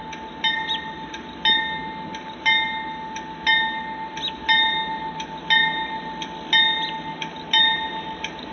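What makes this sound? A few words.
locomotive bell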